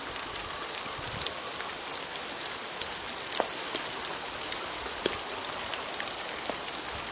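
Steady rain falling on woodland, a continuous hiss with scattered drops ticking close by and a couple of sharper drips near the middle.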